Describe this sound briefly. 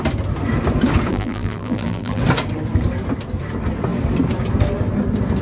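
Riding in an auto-rickshaw: a motor hum that climbs slowly in pitch as the vehicle gathers speed, over steady road rumble.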